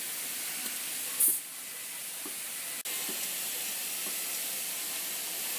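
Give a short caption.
Pneumatic insert-handling machinery running with a steady hiss and faint rattling of brass inserts in a vibratory bowl feeder. A few short, sharp blasts of exhausting compressed air break in at irregular intervals.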